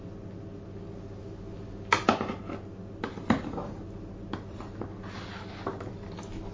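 Plastic print tongs clicking and knocking against a plastic developing tray as a sheet of photographic paper is dipped in liquid developer and lifted out dripping. There are several light knocks, spaced about half a second to a second apart.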